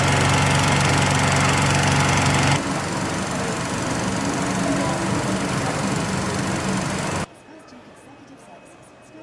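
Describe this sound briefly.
Industrial sewing machine running fast as it stitches leather: a steady motor hum with rapid needle clatter.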